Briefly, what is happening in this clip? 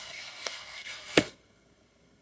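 A few sharp clicks and knocks over a faint hiss.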